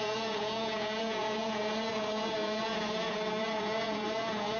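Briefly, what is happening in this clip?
Boston Dynamics WildCat quadruped robot running, its onboard combustion engine driving the hydraulics with a loud, steady drone at a fixed pitch.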